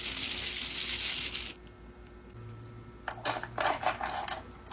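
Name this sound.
keys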